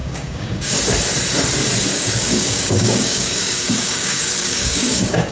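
Kitchen faucet turned on about a second in, water running steadily into a stainless steel sink as hands are washed under it, then shut off near the end.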